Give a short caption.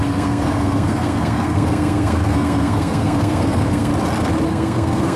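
Drag-racing car engines, a first-generation Chevrolet Camaro's among them, running loud at the starting line. They hold a steady pitch.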